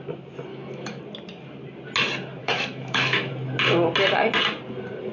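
Metal spoon and fork clinking and scraping against a plate while eating rice: a quiet stretch, then a run of about seven sharp clinks in the second half.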